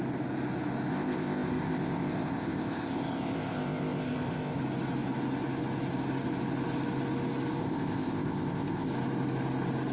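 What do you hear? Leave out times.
Farm tractor running with its mounted pesticide sprayer, a steady engine hum that grows gradually louder as the tractor approaches.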